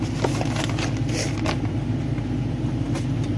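Steady low mechanical rumble inside a motorhome, with a few short crinkles and crackles of a cardboard snack box and its jerky packet being handled.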